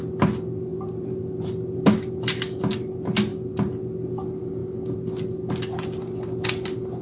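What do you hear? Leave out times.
Silicone basting brush dabbing olive oil onto beet slices laid on parchment paper, and dipping into the oil bowl: scattered light taps and paper crinkles at irregular intervals, over a steady low hum.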